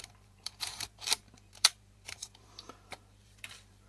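Olympus 35 RD rangefinder camera worked by hand: the film advance lever and leaf-shutter release clicking, a string of small sharp mechanical clicks at irregular intervals, the loudest a little under two seconds in.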